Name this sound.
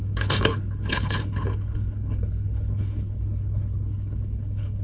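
LEGO bricks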